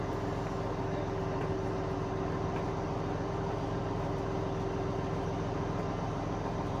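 Fishing launch's engine running steadily: an even drone with a constant hum throughout.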